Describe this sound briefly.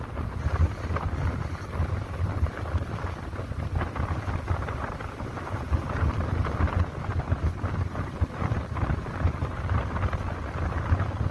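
Wind buffeting the microphone with steady road and engine rumble from a moving vehicle, no clear engine note.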